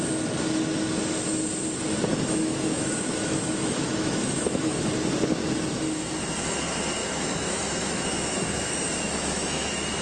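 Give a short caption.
Boeing 747-400D's four jet engines at takeoff climb power as the jumbo climbs away: a steady, loud engine noise with a strong steady hum.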